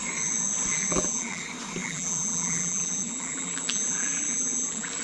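Insect calling in high-pitched trills about a second long, repeating with short gaps between them, over faint background hiss.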